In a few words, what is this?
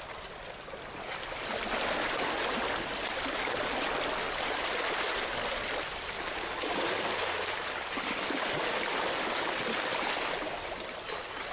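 waves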